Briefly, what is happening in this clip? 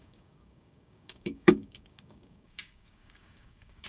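Metal clicks and light rattles from the parts of a Colt M4 .22 rifle as its takedown pins are pushed out and the upper and lower receivers are worked apart. The sound comes in several short clusters of clicks.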